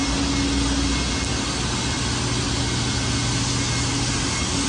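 Steady hum and air rush of a large hall's ventilation, from wall-mounted fans and air conditioning, with a low rumble under a few steady hum tones.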